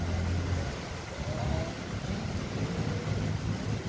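Heavy rain falling in strong wind: a steady, dense hiss, with a low rumble in the first second and a motor vehicle's engine running underneath.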